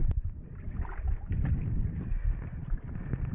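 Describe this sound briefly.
1987 Honda FourTrax 250 ATV floating and driving itself through lake water on its spinning tires: water churning and splashing over the engine's low running.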